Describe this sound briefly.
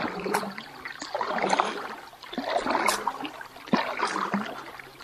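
Small boat being paddled with short hand paddles.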